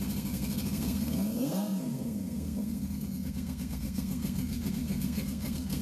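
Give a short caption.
Turbocharged Honda CB750 SOHC inline-four engine running at idle. Its revs rise and fall a few times.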